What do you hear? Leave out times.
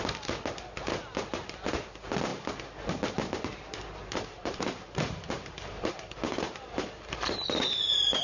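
Fireworks display.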